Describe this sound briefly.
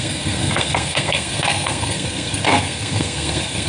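Cooking oil being added to a pan on the stove to heat.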